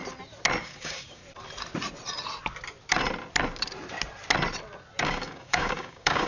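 Steel meat cleaver chopping raw chicken on a thick round wooden chopping block: a series of sharp chops, a few spaced out at first, then about two a second.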